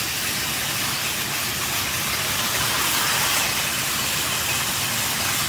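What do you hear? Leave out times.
Battery-powered Thomas toy train's small motor running steadily, a continuous whirring hiss as it pulls its coaches along plastic track.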